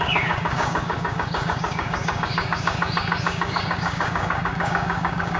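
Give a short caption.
Yanmar hand tractor's single-cylinder diesel engine running with a fast, even chug.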